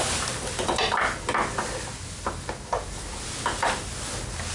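Irregular metallic clicks and clinks from hands handling parts and tools against a small motorcycle engine, with the loudest cluster about a second in and a few more scattered after.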